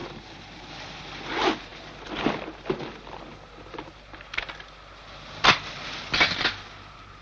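Stiff paper wrapping rustling and crinkling in several bursts as a gun is unwrapped. Then a sharp click and a quick run of clicks as the gun's parts are handled.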